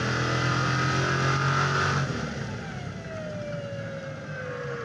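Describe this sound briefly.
Stadium Super Truck's engine heard from a roof-mounted camera, alternating hard-throttle stretches with lifts where the engine note falls away.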